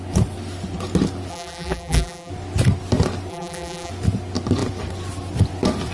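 Clear slime being folded over a pile of sand and pressed by hand, giving irregular sharp clicks and pops, about one or two a second.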